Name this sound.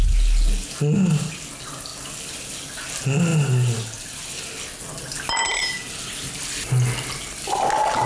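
shower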